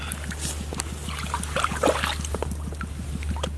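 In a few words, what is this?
water splashing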